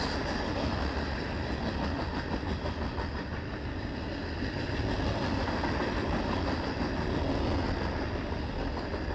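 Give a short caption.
Covered hopper cars of a freight train rolling past close by.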